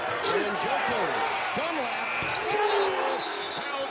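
Live basketball game sound in an arena: a ball being dribbled on a hardwood court, with crowd noise and overlapping voices and a few short squeaks.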